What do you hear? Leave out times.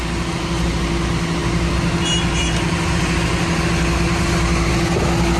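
Truck diesel engine running at low speed, heard from inside the cab as a steady low drone that grows slightly louder.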